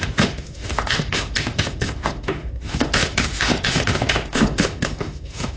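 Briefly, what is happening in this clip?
Tarot cards being shuffled by hand: an uneven patter of quick clicks and flaps as the cards slap and slide against each other.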